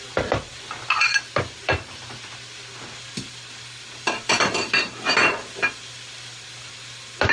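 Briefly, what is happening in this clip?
Ceramic plates and bowls clattering and clinking as they are set down and stacked on a kitchen counter. The knocks come in several short bunches, over a low steady hum.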